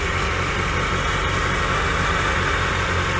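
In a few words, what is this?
motorcycle engine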